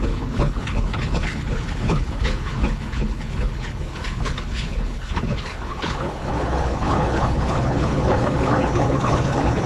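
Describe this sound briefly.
Steam traction engines running, with steam hissing and the clatter of their motion.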